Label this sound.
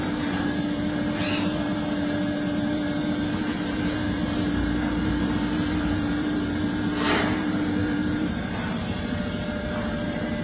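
machine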